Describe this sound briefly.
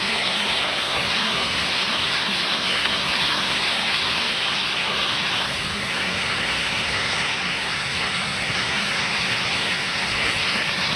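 Abrasive blasting of a steel ship hull: a steady hiss of compressed air and grit from the blast nozzle.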